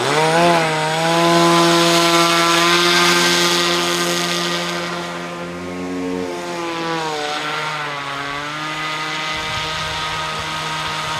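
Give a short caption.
RC airboat's NTM PropDrive 50-60 brushless electric motor spinning an APC 7x8 air propeller.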